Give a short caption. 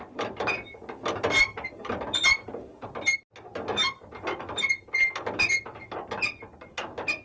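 Mechanical clicking and ratcheting: a rapid, irregular run of sharp clicks over a faint low hum.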